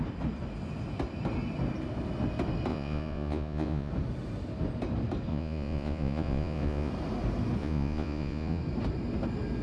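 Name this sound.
subway train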